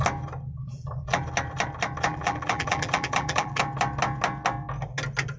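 Rapid, even metallic tapping, about six strikes a second, at the starter motor of a diesel truck that will not crank, over a steady low hum. The starter is faulty and is being tapped to free it.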